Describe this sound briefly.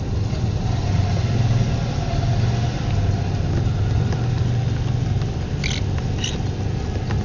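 Steady low hum from a small electric fan, with short harsh chirps from pineapple conure chicks.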